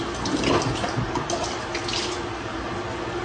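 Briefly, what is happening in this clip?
Raw milk trickling steadily through a flour sack towel into a plastic pitcher as it is strained.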